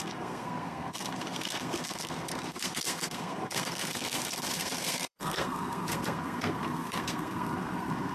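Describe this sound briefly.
Bursts of clicking, clattering and rustling as food and plastic-wrapped packaging are handled on a plastic cutting board, over a steady background hum.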